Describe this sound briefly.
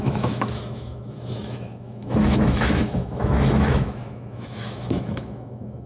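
Rustling and handling noise in irregular bursts close to the microphone, with a few sharp clicks and knocks as things are moved about on a workbench.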